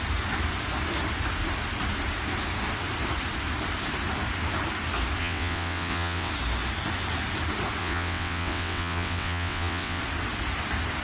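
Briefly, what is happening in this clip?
Steady outdoor night ambience: an even hiss over a low rumble, with a few faint ticks.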